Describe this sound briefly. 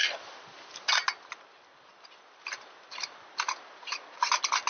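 Short metallic clicks and scrapes of a backpacking gas canister stove being put together: the burner is threaded onto the gas canister and the pot is fitted on top. The clicks come in small irregular clusters.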